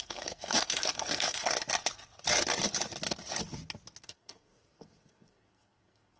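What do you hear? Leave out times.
Foil wrapper of a 2020-21 Upper Deck Artifacts hockey card pack being torn open and crinkled by gloved hands.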